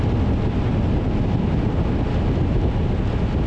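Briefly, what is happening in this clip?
Triumph Tiger 1200 motorcycle cruising steadily at highway speed: a constant rush of wind on the microphone over the engine and tyre noise, unchanging throughout.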